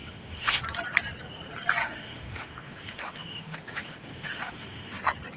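Outdoor woodland ambience: faint steady high insect buzzing under irregular short crackles and clicks.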